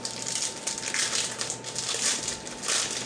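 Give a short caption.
Shiny foil trading-card pack wrapper crinkling and rustling in irregular bursts as it is pulled open by hand.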